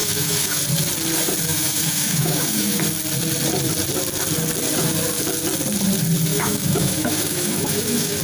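Peas, tomatoes and onion masala sizzling in oil in a non-stick pan, with a steady frying hiss. A wooden spatula stirs them in repeated strokes against the pan.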